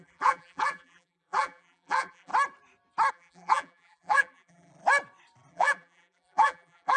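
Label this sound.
dog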